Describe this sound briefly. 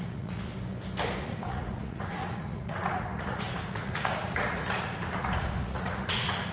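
Table tennis balls clicking off tables and bats in a quick, uneven run of knocks over a steady low hum.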